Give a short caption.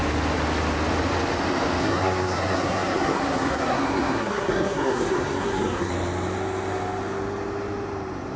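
New Holland T8040 tractor's diesel engine running under load as it pulls a loaded silage trailer past, with a steady whine over the engine note and tyre noise on the gravel track.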